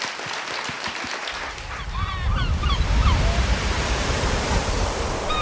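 Brief clapping at first, then the steady wash of sea surf with repeated short gull calls over it, starting about a second in.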